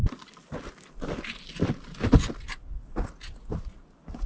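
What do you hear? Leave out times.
Footsteps crunching on loose rock and gravel.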